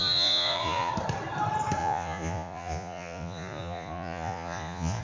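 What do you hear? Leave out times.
Indoor volleyball being played: the ball is hit and bounces on the court, with several short high-pitched squeaks. Players' and spectators' voices echo through a large hall.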